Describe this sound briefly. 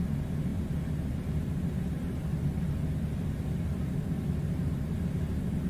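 Air conditioner running with a steady low hum that does not change.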